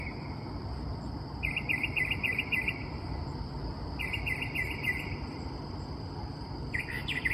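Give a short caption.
Northern mockingbird singing at night.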